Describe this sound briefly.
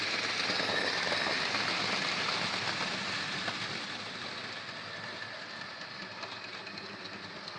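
Hornby OO-gauge model locomotives on 0-6-0 motorised chassis running on track, pulling wagons: a steady small-motor whine with wheels rattling over the rails.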